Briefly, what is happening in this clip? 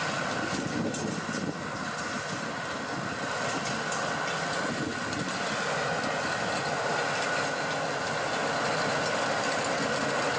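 Deutz-Fahr 6155 tractor engine running steadily under load while driving a PTO power harrow through soil, growing louder as the tractor comes closer.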